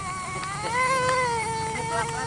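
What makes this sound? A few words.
toddler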